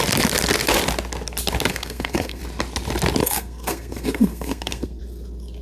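Plastic snack packet crinkling and crackling as it is handled, dense for the first few seconds and then thinning out, with a short lull before more crackles near the end.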